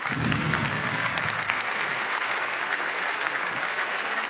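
Audience in a large hall applauding steadily, with a brief low murmur of voices under the clapping in the first second or two.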